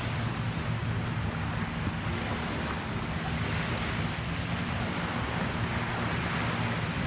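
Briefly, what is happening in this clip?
Wind buffeting the microphone over small lake waves washing on the shore.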